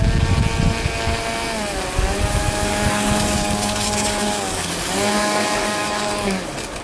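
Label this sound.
RC model motor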